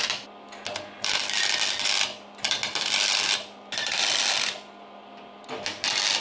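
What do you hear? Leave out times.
MIG welder stitch-welding a new sheet-steel repair panel into a car's rear wheel arch.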